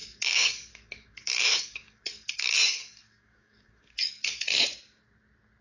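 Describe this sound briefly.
Balisong (butterfly knife), a BRS Replicant clone with channel-construction handles, being flipped so that its metal handles and blade clack and rattle.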